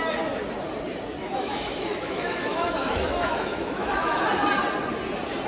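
Indistinct chatter of many people in a large sports hall, a steady murmur with no clear single voice.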